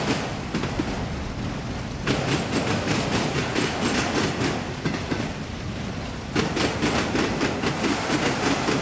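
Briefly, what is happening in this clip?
Freight train rolling past, car after car, with wheels clattering over the rails.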